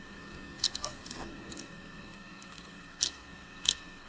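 A scatter of faint, sharp plastic clicks and light rustling: electrical connectors being unplugged from the DFM lifter oil-control solenoids and the wiring harness worked loose by hand.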